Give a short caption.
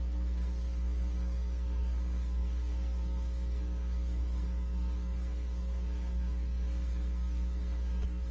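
Steady electrical mains hum with a faint even hiss underneath.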